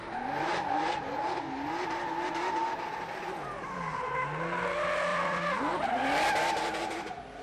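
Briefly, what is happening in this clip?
Drift cars' engines revving hard up and down while their tyres squeal and skid through slides. The sound comes in three loud runs with quieter gaps between.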